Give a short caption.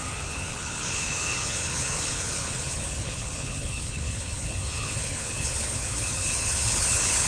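Airbus A320 jet engines at takeoff power as the airliner accelerates down the runway.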